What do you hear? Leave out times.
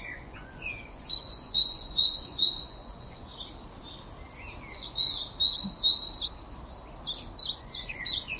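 Songbirds singing.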